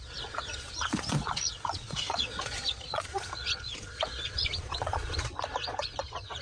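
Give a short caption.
Chickens clucking, many short calls close together.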